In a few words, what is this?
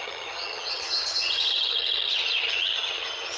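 songbird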